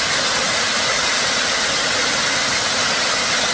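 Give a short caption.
Small waterfall cascading over boulders into a stream pool: a steady rushing of water.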